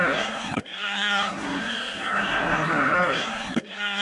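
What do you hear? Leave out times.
Sheep bleating: a series of long, wavering bleats from a flock.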